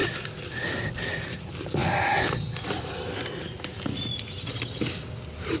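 PVC pipe-wrap tape being pulled from its roll and pressed around a corrugated plastic drain-pipe tee, with irregular scraping and rustling. There is a single knock about one and a half seconds in.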